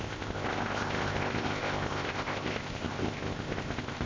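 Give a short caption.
A heavy summer shower falling on leaves, grass and a wet paved path: a steady hiss of rain that swells and eases a few times.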